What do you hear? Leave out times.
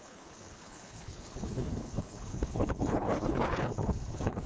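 Wind buffeting the microphone and blowing through the trees.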